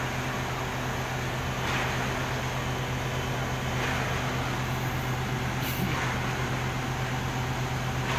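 Komatsu PC400 excavator's diesel engine running steadily with a constant low hum.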